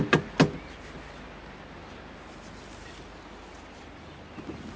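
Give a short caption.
Metal wheelbarrow knocking and clanking as it is handled and tipped.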